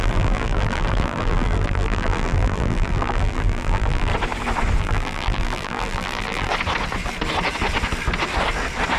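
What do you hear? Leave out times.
Wind buffeting a helmet-mounted action camera's microphone during a fast mountain-bike descent, over the crackle and crunch of the Pivot Firebird's tyres on dirt and dry leaves.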